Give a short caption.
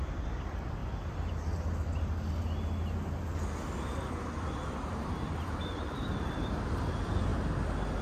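City road traffic passing along a riverside road: a steady wash of engine and tyre noise.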